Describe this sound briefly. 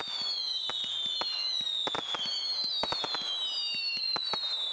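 Consumer fireworks going off in a continuous barrage.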